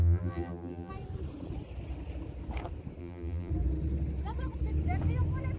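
Small boat's engine running steadily with a low rumble, with people talking briefly over it.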